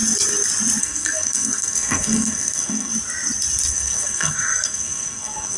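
Syrup boiling in a pot on a gas burner: faint bubbling and pattering over a steady hiss, with a few light clicks near the start as whole peeled apples are set into it.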